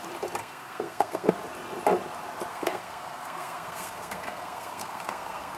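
A ball knocking and tapping in a tight corner as a puppy noses at it: a quick run of knocks between about half a second and two and a half seconds in, then a single tap near the end.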